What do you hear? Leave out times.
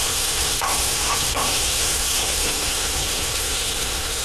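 Spiced masala gravy with chicken broth sizzling in a hot pan as it is stirred, with a few sharp spoon clicks against the pan.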